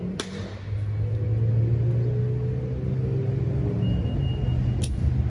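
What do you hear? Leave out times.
Sharp knocks of a coconut being struck against a concrete curb to crack it.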